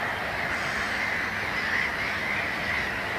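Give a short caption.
A dense, continuous chorus of many water birds calling in a wetland: a steady din of harsh, overlapping calls.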